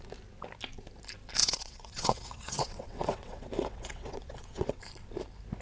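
A person chewing and biting food close to the microphone: a string of short, sharp clicks and snaps, about one or two a second, loudest about one and a half seconds in.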